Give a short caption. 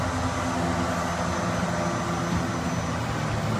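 A steady mechanical drone with a low hum, unchanging throughout, like an engine or machine running at constant speed.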